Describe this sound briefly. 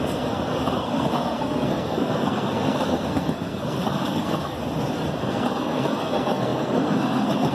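Autorack freight cars of a long train rolling past at speed: steady, loud wheel-on-rail rumble and car noise.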